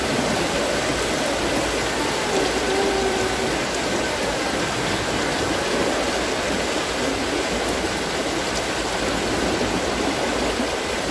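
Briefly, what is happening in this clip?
Water pouring and splashing steadily from the buckets of a turning wooden water-scooping wheel, in an even rush.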